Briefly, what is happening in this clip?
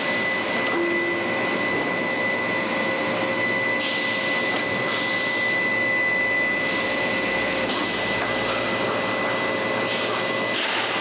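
Grinding ball production line machinery running steadily.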